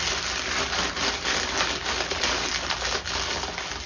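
Continuous crinkling and rustling of packaging being crumpled and handled, a dense run of small crackles.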